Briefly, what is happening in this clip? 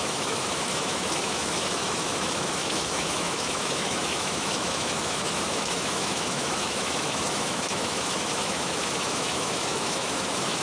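Steady rain: an even hiss of falling rain with scattered sharper drop ticks, unchanging in level.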